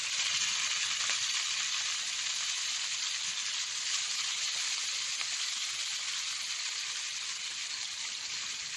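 Tamban fish sizzling in hot oil in a wok: a steady hiss that eases slightly toward the end.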